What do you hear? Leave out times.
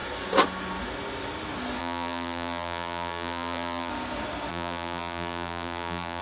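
Brass HOe-scale Shay model locomotive running in place on roller stands, its small motor and gearing making a steady whir.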